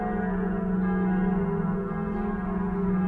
Tura St, Jerusalem, Israel - Cave at Bloomfield park
Cave at Bloomfield park
Church bells